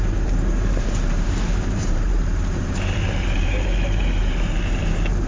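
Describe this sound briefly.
Perkins T6.3544M six-cylinder turbo diesel running steadily under load, heard from inside the wheelhouse, with the hull working through waves and spray hitting the boat in occasional short knocks and splashes.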